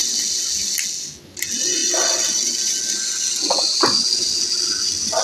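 Battery-powered Plarail toy train motor chassis running in the hand, its small motor and plastic gears whirring steadily with the wheels spinning freely. It cuts out briefly about a second in, with a click as it stops and another as it starts running again.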